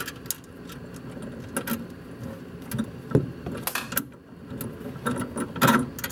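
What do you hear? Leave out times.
Irregular metallic clinks and knocks as a power cowl vent actuator and its metal mounting bracket are handled and pulled down from under a dashboard.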